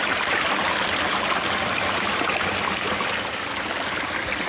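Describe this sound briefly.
Shallow creek trickling and babbling steadily over stones.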